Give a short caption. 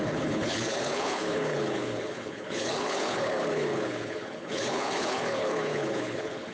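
Car engine revving up and down.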